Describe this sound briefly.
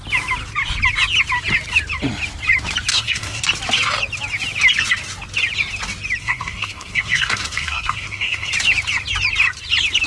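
A flock of native chickens clucking and calling continuously, with a few short knocks now and then.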